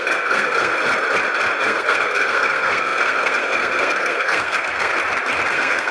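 A roomful of people applauding: steady, dense clapping.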